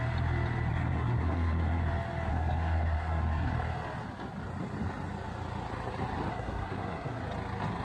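Large farm tractor's diesel engine running as it works the ground, a deep rumble that drops off about three and a half seconds in and carries on more quietly.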